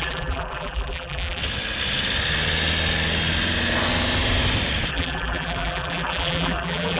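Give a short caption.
Toyota Hilux four-wheel-drive ute's engine working under load as it tows a boat trailer through soft beach sand.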